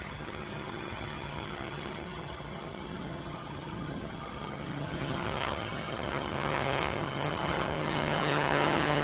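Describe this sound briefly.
Jet engines of a rear-engined McDonnell Douglas twin-jet airliner on the runway.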